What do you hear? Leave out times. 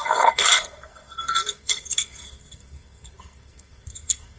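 A wet paint-poured tile being handled with a metal palette knife: scattered clinks, taps and short scrapes of the knife and tile against the board.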